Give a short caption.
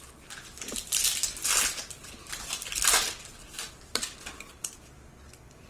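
Foil wrapper of a Panini Contenders basketball card pack being torn open and crinkled by hand. The wrapper makes short rustling tears.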